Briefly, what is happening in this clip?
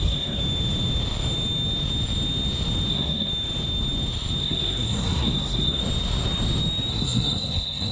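Jet engine of a jet car heard from inside its cabin, running with a loud rumble and a high whine.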